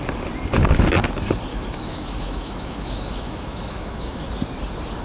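A bird singing short, rapid trilled phrases that jump between high pitches, one phrase after another, over a steady low rumble. A few knocks of the camera being handled come about half a second in.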